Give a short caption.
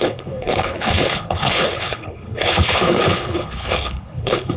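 Dry roasted rice grains crunched between the teeth.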